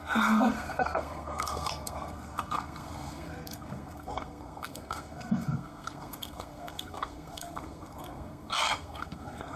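A person chewing a pickle close to the microphone: a cluster of crunchy bite sounds in the first second, then wet chewing with many small smacking clicks, and one short louder burst about nine seconds in.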